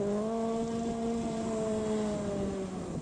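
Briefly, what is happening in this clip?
Toyota 86 drifting on tarmac: the engine revs rise and fall under throttle.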